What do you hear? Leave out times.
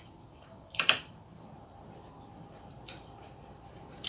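Eating by hand: fingers mixing rice and food on a metal plate, with scattered soft wet clicks and smacks of eating.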